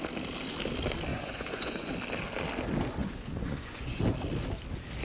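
Wind buffeting the microphone of a camera on a moving mountain bike, over the rumble of tyres on a dirt trail, with scattered clicks and rattles from the bike.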